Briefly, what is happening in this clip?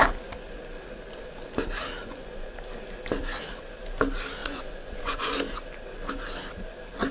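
Kitchen knife skinning sockeye salmon fillets and cutting the flesh into small chunks on a plastic cutting board: quiet, irregular slicing and scraping with a few sharper taps of the blade on the board.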